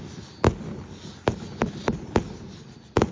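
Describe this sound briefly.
Aerial fireworks bursting overhead in a rapid series of sharp bangs.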